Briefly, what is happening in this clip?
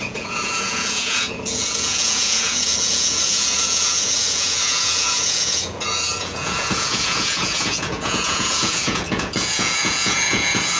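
Steel trowel blades being ground on the abrasive wheels of a double-ended bench grinder: a continuous harsh rasping hiss of metal on stone.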